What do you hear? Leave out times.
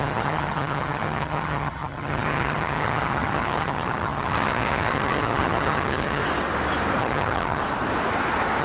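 Steady rumble and running noise of street vehicles.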